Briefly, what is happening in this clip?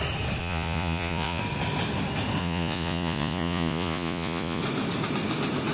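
Subway train running past at speed.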